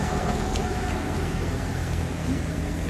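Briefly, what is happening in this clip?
Steady low rumble of an idling vehicle engine, with a few faint clicks over it.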